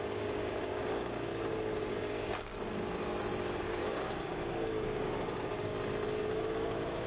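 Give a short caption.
Beta RR50 supermoto's 50cc two-stroke single-cylinder engine running under way.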